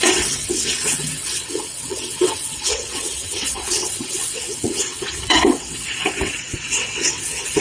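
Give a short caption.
Carrot strips and raisins sizzling in hot oil and ghee in an aluminium pot, with a steady hiss, while a wooden spatula stirs them, scraping and knocking against the pot in short clicks.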